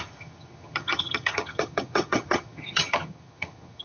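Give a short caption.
Quick, irregular clicks and taps of a small jar being handled, its lid worked by hand, over a low steady hum.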